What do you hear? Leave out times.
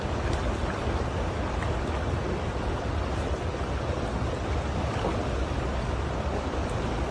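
Steady rush of a flowing creek running over rocks.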